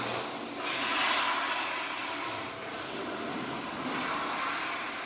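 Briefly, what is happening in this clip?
Electric hand dryer blowing: a steady rush of air.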